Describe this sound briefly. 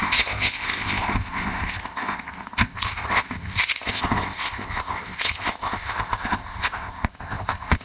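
Water rushing and splashing over the nose of a windsurfing board, with wind buffeting the board-mounted camera's microphone in a steady low rumble. Waves wash right over the camera now and then, giving irregular splashes and gurgles.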